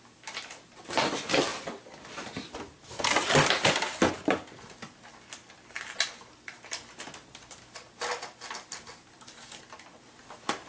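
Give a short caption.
Plastic clicks and rattles of a Bruder toy fire truck being handled.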